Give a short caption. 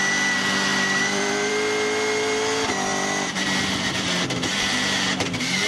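Westfield sports car's engine heard from its open cockpit on track, its pitch climbing through each gear and dropping sharply at the gear changes, several times over.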